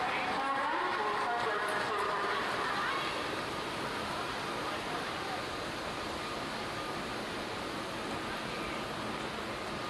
cologne, hauptbahnhof, gleis, ansagen - cologne, hauptbahnhof, gleis 7, ansage
soundmap: köln/ nrw
lautsprecheransage auf gleis 7, mittags
project: social ambiences/ listen to the people - in & outdoor nearfield